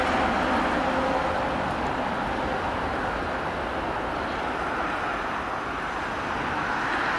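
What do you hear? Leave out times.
Jet engines of a Boeing 737-300 running at taxi thrust.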